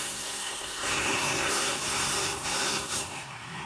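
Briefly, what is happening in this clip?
Abrasive cut-off chop saw grinding through steel square tubing: a harsh, steady grinding hiss with a wavering whine from the spinning wheel. The sound changes abruptly a few times, as when separate cuts are spliced together.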